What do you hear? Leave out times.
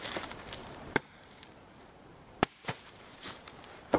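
Several sharp chopping blows on thin dead wood, landing at uneven intervals as a small sapling is cut down, with a high rustling hiss behind them.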